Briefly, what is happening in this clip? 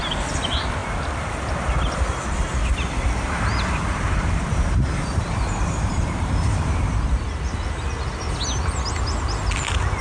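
Outdoor ambience: a low wind rumble on the microphone.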